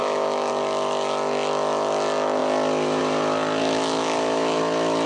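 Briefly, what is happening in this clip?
Lifted mud-bog truck's engine revving hard in quick rising and falling blips.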